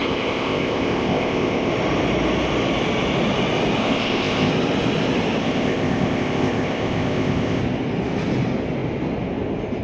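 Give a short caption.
CAF Series 8000 metro train running.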